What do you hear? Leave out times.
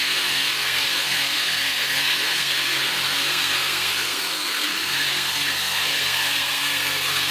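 Electric angle grinder fitted with a sanding disc, running steadily as it sands the face of a wooden door: a constant motor tone under the hiss of the disc on the wood.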